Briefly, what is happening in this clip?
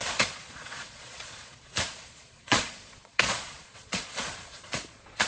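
Brush being cut by hand.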